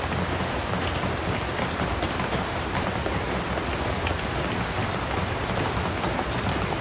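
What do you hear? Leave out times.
Steady rain falling on broad banana and palm leaves, a constant hiss dotted with many separate drop hits.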